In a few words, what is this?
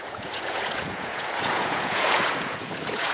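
sea waves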